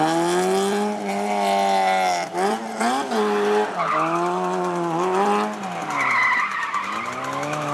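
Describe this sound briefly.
Lotus Elise sports car engine revving up and down repeatedly as the car drifts.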